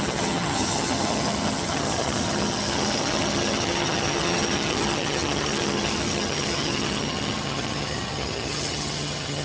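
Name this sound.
train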